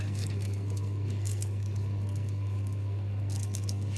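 A steady low hum, with faint soft ticks and rustles as cooking thread is pulled out of a roasted stuffed beef roast.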